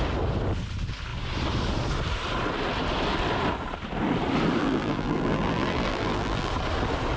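Wind rushing over the microphone of a moving action camera, mixed with the steady hiss and scrape of snowboards sliding on snow. The sound changes abruptly about three and a half seconds in.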